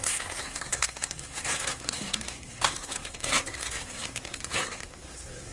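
Plastic packaging crinkling as it is handled: an irregular run of sharp crackles and clicks.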